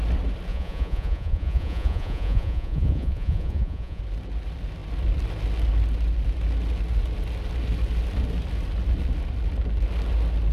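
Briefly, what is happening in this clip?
Heavy rain drumming on a moving car's roof and windshield, heard from inside the cabin, over a steady low rumble of the car and its tyres on the wet road.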